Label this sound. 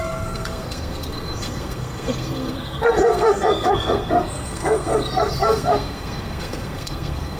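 dog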